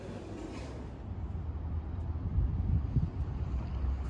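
Outdoor city street noise: a steady low rumble with irregular low thumps, growing louder about a second in.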